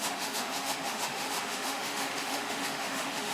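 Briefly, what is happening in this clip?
Helical tomotherapy unit running during irradiation, its ring gantry rotating: a steady mechanical hum with a fast, fine ticking on top.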